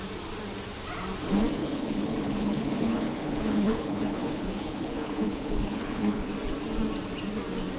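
Wild honeybee colony buzzing at its entrance in a hollow tree trunk: a steady hum of many bees, a little louder from about one and a half seconds in.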